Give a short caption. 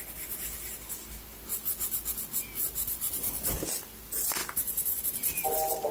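Colored pencil scratching faintly on kraft paper in short, uneven shading strokes.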